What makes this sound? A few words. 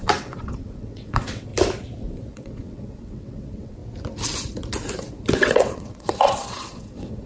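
slime mixing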